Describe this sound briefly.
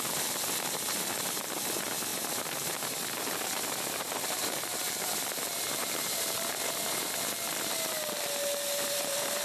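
Steady road and wind noise from a Fiat driving at speed, heard from a camera mounted under the car: tyres on grooved concrete and wind rushing over the microphone.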